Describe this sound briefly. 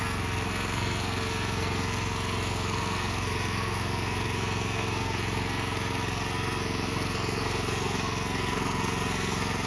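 Engine of a WADO SX1392 tracked walk-behind snowblower running steadily as the machine crawls along a cleared path.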